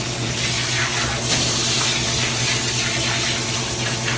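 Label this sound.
water spray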